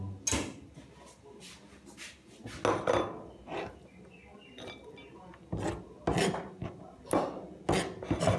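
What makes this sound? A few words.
kitchen utensils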